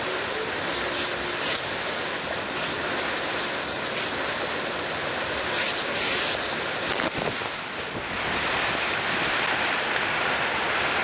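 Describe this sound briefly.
Torrential rain and strong wind of a Category 4 cyclone.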